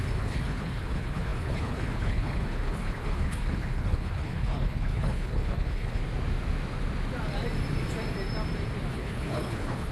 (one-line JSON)
{"title": "中山區聚葉里, Taipei City - Walking across the different streets", "date": "2014-02-27 08:26:00", "description": "Walking across the different streets, Traffic Sound, Environmental sounds, Birdsong, Went to the main road from the alley\nBinaural recordings", "latitude": "25.06", "longitude": "121.52", "timezone": "Asia/Taipei"}